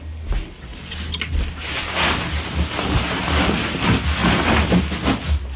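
Rustling and brushing of quilted mattress-topper padding and cotton fabric being handled and smoothed by hand, with a short click about one and a half seconds in.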